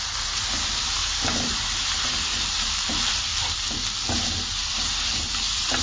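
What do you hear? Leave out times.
Sliced onions with green chilli and ginger sizzling in hot oil in a non-stick frying pan, stirred with a wooden spatula that scrapes and knocks against the pan now and then.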